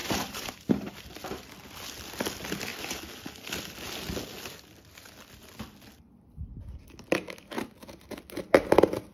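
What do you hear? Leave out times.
Plastic courier bag and bubble wrap crinkling and rustling as a parcel is unwrapped by hand.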